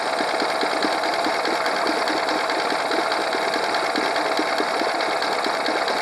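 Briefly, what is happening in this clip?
Honda 8 hp four-stroke outboard engine idling steadily, its carburettor's clogged pilot jet freshly cleaned out.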